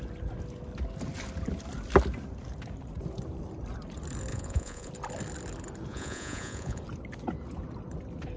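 Small boat rocking on choppy water: waves lapping at the hull, with wind on the microphone and a few sharp knocks, the loudest about two and a half seconds in.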